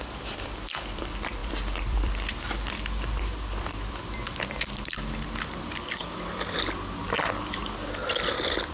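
Close-miked mouth sounds of a person chewing soft tiramisu, with a few sharp wet clicks and smacks now and then, and a sip from a mug near the end.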